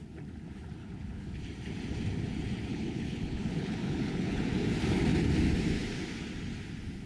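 Ocean surf: a wave washes up the beach, its rush swelling to its loudest a little past halfway and then fading back.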